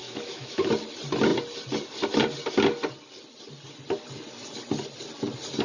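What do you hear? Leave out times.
A cooking pan being scrubbed with a scrubber under a running kitchen tap.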